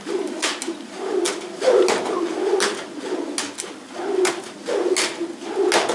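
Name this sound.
plastic bag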